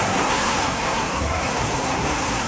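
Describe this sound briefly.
Traffic on a wet road.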